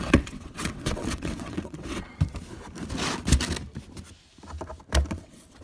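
Cardboard packaging being pulled and worked loose by hand: irregular scraping, rustling and tearing of cardboard, with a few dull knocks.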